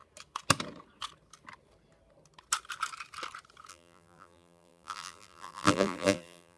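Hard plastic toy engine and tender being handled: sharp clicks and knocks with stretches of rustling, as the tender is joined to the engine and the pair is set down among other toy trains. The loudest clicks come about a second in and again near the end.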